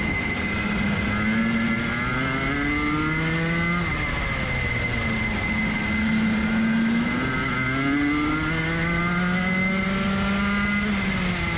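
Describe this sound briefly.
Rotax Max Junior 125 cc single-cylinder two-stroke kart engine at racing speed, its pitch climbing along each straight and dropping as the driver brakes for the corners, several times over.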